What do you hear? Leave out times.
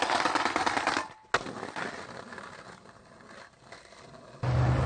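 Skateboard wheels rolling over concrete and pavement in several separate runs, broken by sharp pops and clacks of the board as tricks are popped and landed.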